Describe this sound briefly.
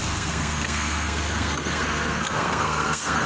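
Bus engine running steadily close by, a low even hum.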